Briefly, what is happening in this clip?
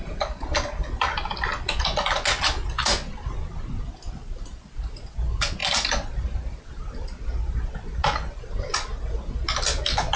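Computer keyboard typing in short bursts of rapid keystrokes with pauses between, and a few single clicks.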